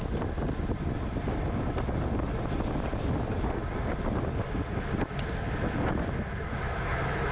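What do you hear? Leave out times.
Steady wind noise rushing over a racing cyclist's camera microphone at race speed.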